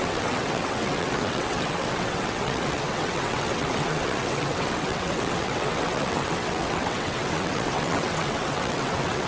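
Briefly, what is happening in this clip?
Steady, even noise hiss with no tune, beat or clear speech: the background layer of a subliminal audio track, under which voiced affirmations are laid.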